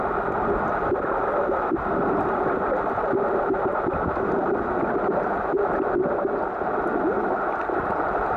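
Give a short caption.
Muffled underwater noise from a camera held below the surface: a steady rushing hum of water with a few sharp clicks and knocks against the housing.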